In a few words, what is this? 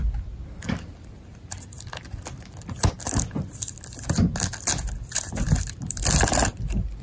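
shrink wrap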